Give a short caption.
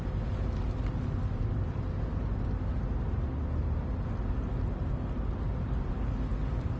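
A loud, steady low rumble with no clear breaks or separate events.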